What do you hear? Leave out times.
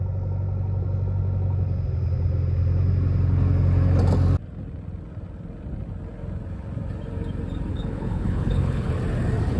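Heavy diesel engines of a JCB backhoe and Tata 2518 tipper trucks running with a steady low hum.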